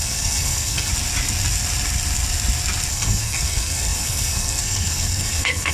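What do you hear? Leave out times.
An egg frying on a hot flat-top griddle, with a steady sizzle.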